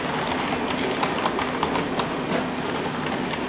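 HO-scale model train running on the layout: irregular light clicking of small wheels over rail joints and points, over a steady low hum.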